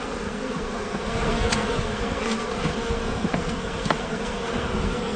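Honeybees buzzing in a steady hum from an open hive, with a few light clicks about two thirds of the way through as a hive tool works between the wooden frames.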